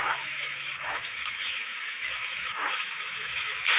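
Low room noise and hiss during a pause between spoken phrases, with two brief sharp clicks: one about one and a half seconds in, and one just before the end.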